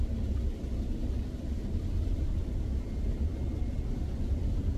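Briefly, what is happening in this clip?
Car driving on a wet motorway, heard from inside the cabin: a steady low rumble of engine and tyres with the hiss of water spray off the road.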